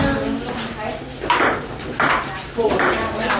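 Table tennis ball being hit back and forth in a rally, clicking sharply off the paddles and the table. There are several quick hits in the second half.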